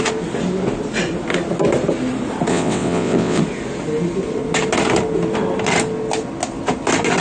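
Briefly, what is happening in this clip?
Irregular sharp plastic clicks and knocks of toner cartridges being handled and pressed into place in the pulled-out cartridge drawer of an HP Color LaserJet M452dn laser printer.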